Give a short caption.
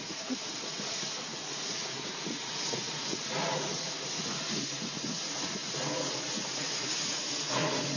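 Steam locomotive working slowly with a train of carriages: loud, steady steam hissing with irregular heavier beats and clanks.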